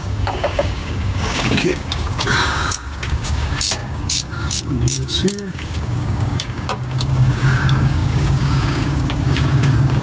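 Hand work on a car's ignition parts: a run of sharp clicks and light metal clinks in the middle as the distributor cap and coil are handled and fitted, over a steady low hum.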